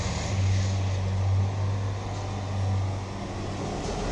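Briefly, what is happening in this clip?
Diesel engine and machinery of a Plasser dynamic track stabilizer running close by, with a steady low hum.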